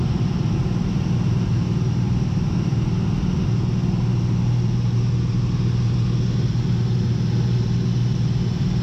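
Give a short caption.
Cessna 210 Turbo Centurion's turbocharged six-cylinder engine and propeller running steadily in flight, a loud even drone heard inside the cockpit.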